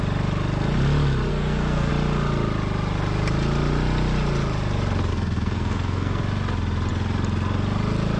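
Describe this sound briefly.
Bajaj Pulsar NS 200 motorcycle's single-cylinder engine running while ridden off-road, its pitch rising and falling several times as the throttle is opened and closed.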